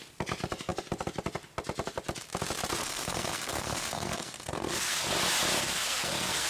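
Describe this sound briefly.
Lesli Royal-Z firework cake firing, a rapid run of launch pops from its tubes with a few short breaks between volleys.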